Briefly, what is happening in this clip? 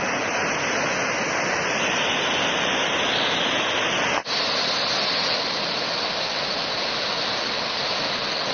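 Sombrun waterfall's water falling and rushing steadily, at its lower dry-season flow.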